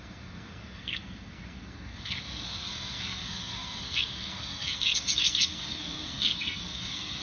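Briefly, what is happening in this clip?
Caged budgerigars chirping.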